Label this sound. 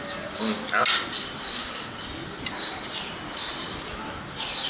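bird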